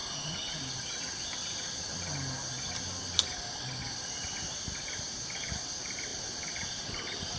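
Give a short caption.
Tropical rainforest insect chorus: a steady, high-pitched, even buzzing throughout.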